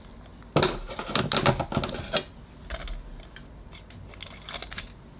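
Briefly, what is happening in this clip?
Hand wet-sanding of a cast epoxy-resin block with waterproof sandpaper.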